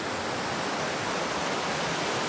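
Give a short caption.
Icy mountain river rushing over rocks: a steady, loud rush of flowing water.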